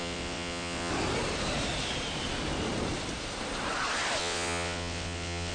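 Steady rushing airflow and engine noise inside a Red Arrows Hawk jet's cockpit in flight. About three and a half seconds in it grows louder, with a whine that sweeps down in pitch.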